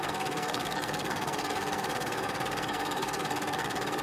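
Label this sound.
machine noise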